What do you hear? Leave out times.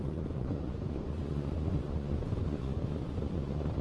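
Wind buffeting the microphone of a camera mounted on a moving motorcycle: a steady low rumble, with the bike's engine and tyre noise mixed in beneath it.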